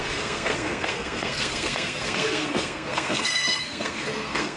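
Log-loaded freight cars rolling past on the rails, their wheels clicking over the rail joints, with a brief high wheel squeal a little past the middle.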